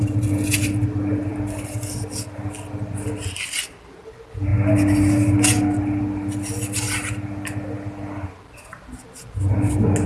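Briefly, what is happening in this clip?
Kitchen knife slicing and scraping the skin off an aloe vera leaf, with a few sharp clicks of the blade. A faint steady hum runs underneath and drops out briefly several times.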